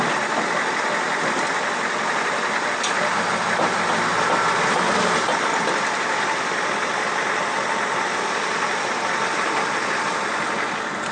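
Ford 7.3L Powerstroke V8 turbo diesel running steadily at idle, with a short cluster of knocks and clatter near the middle.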